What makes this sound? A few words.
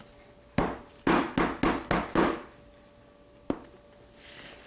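grater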